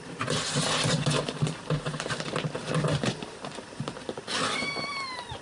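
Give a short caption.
Kittens about six weeks old mewing over and over in short, high calls. Five or six louder rustling scuffles come between the calls.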